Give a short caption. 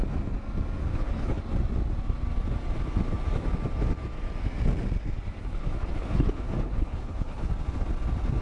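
Motorcycle running steadily at road speed, its engine mixed with wind rush on the microphone.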